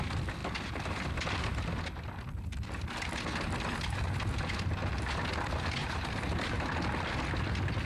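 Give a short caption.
Steam traction engine running, heard as a low rumble through a badly deteriorated magnetic film soundtrack that crackles throughout and drops out briefly several times.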